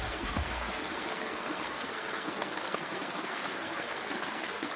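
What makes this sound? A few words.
stream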